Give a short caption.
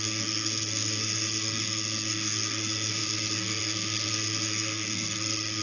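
Vehicle engine running at a steady speed while driving.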